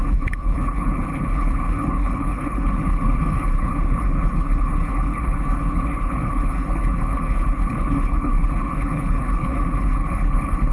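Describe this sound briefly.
Loud, steady wind rumble on the microphone of a handlebar-mounted GoPro action camera while cycling, with a few faint clicks.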